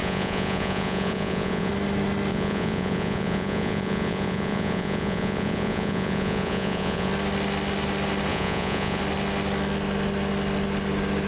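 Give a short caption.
Light aircraft's engine running steadily in flight at an even pitch, heard from on board.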